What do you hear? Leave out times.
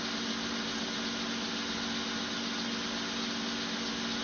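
Small metal lathe running steadily with a steady hum while a twist drill in the tailstock chuck cuts into the spinning metal bar.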